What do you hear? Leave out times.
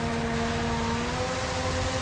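ASV RT-120 compact track loader with a forestry mulcher head running at full throttle: a loud, steady engine and drum whine over a low rumble as it mulches brush and ground.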